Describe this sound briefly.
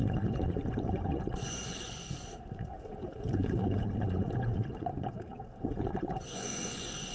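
Scuba regulator breathing underwater.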